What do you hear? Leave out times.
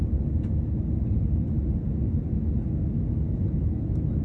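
Steady low rumble of engine and airflow noise heard inside an airliner cabin on its approach to landing.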